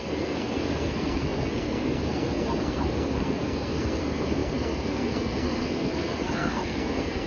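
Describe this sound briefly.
Ocean surf washing steadily onto a sandy beach.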